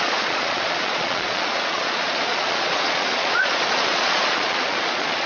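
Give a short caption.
Sea surf breaking in shallow water.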